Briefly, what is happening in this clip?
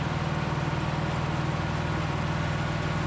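Caterpillar 3208 V8 diesel in a White 4-225 four-wheel-drive tractor, running steadily under load while pulling a disc through corn stubble.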